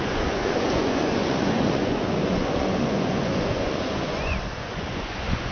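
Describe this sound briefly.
Ocean surf breaking and washing up the beach, a steady rush that swells and eases.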